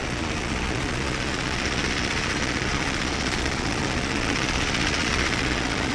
Marolles-sur-Seine, France - Sand quarry
Workers are extracting sand in a huge quarry.